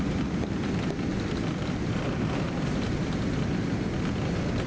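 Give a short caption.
Steady cabin noise of a Boeing 787-10 airliner taxiing, heard from inside the cabin: an even low rumble of the engines at taxi power and the cabin air, with the wheels rolling.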